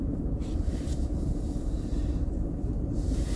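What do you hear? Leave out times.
Steady low rumble inside a car's cabin as the car rolls slowly, with a faint hiss that comes and goes.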